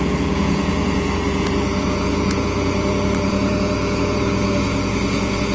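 A vehicle engine idling: a steady low rumble with a fast even pulse that does not change.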